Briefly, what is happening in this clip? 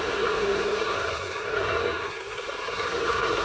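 Scroll saw running and cutting a thin piece of wood fed by hand, a steady machine hum with the buzz of the reciprocating blade.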